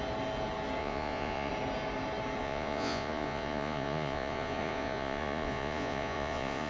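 Heat gun running steadily: a steady blowing rush from its fan with a constant motor hum, as it warms up before reflowing solder paste.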